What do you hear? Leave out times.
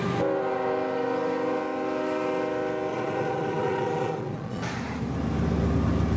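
Diesel freight locomotive approaching with its engines rumbling.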